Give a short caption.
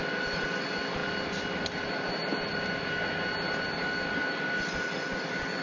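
Diesel-electric locomotive engine running, a steady even drone with a few faint clicks.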